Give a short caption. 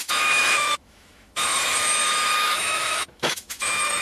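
Handheld stick vacuum with a brush attachment running.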